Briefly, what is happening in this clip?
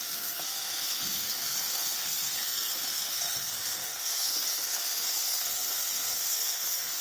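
Oxy-fuel cutting torch hissing steadily as its jet burns a circular hole through thick steel plate, blowing out molten metal as sparks.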